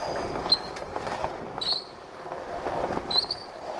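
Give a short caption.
Skateboard wheels rolling over a smooth polished stone floor, with several sharp clacks of boards popping and landing.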